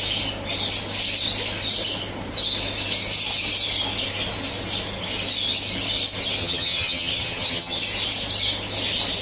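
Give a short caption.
Many small birds chirping continuously in a dense, overlapping chorus, over a steady low hum.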